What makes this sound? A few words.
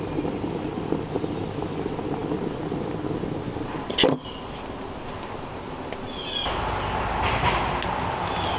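wood fire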